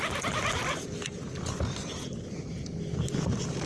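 Three short sharp clicks or knocks, the last one near the end, over faint background noise, with a soft rustle in the first second.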